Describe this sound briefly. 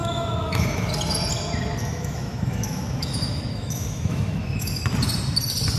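Basketball being dribbled on a hardwood gym floor, with many short high squeaks of sneakers on the court.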